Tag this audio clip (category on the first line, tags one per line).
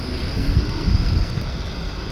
Soundscapes > Urban
recording
Tampere
tram